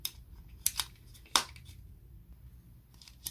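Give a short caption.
Plastic model kit parts of a Bandai Cup Noodle kit being pressed together by hand: scattered clicks and snaps as the pieces seat, with short bouts of plastic rubbing and scraping.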